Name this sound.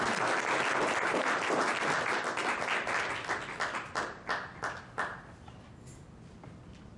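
applause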